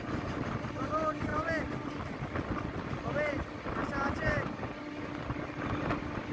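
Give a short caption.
Running noise of an EMU local train at speed, heard from its open doorway: wheels on the rails and rushing wind, with a steady hum that fades out for a while and returns. Passengers' voices call out at times over it.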